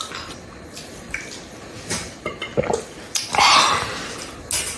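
A child slurping soup from a bowl: a short loud slurp about three and a half seconds in, with a few faint clicks of tableware before it.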